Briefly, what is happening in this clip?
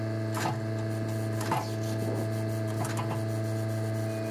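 A machine running at a steady, unchanging pitch with a constant hum.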